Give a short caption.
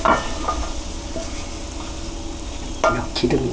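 A wooden spatula scraping and knocking against a nonstick frying pan as pieces of pan-fried sea eel are pushed out onto a plate, with scattered taps over a faint sizzle of hot oil in the pan.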